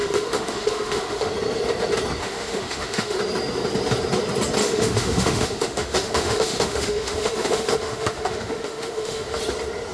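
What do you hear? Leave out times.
NYC Subway R211A car with Alstom OptONIX IGBT-VVVF propulsion running at speed: wheels clack over rail joints on top of a steady rumble and drone.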